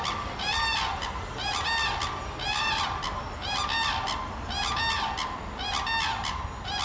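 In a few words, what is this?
bird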